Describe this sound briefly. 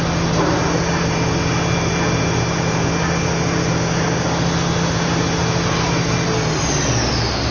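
Haas VF-3 CNC machining center running a program.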